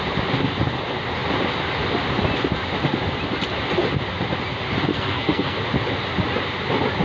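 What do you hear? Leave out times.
A train running at speed, heard from inside a coach: a steady rumble with dense clattering of wheels over the rails, without a break.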